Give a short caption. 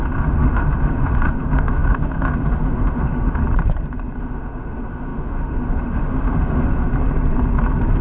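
Steady wind and road rumble picked up by a Cycliq Fly12 camera mounted on the handlebars of a moving bicycle, with scattered knocks and rattles from bumps in the road surface.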